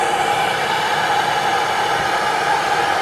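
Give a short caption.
Steady hissing roar of a handheld gas torch flame playing on a copper aeolipile, mixed with steam jetting from the aeolipile's nozzles as it drives the RC helicopter rotors round.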